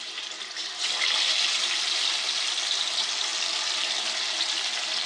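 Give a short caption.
Masala-marinated fish pieces frying in hot ghee.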